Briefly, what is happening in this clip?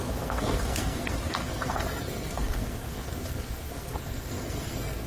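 Tripe soup bubbling at a simmer in a frying pan over a low steady rumble.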